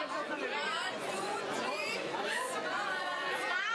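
A crowd of children's voices chattering at once, many overlapping high-pitched voices and no single clear speaker.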